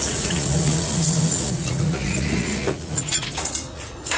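Fizzy soft drink poured from a plastic bottle into a glass, with glugging and fizzing, then a few light clicks and knocks of tableware and a metal pizza pan being handled.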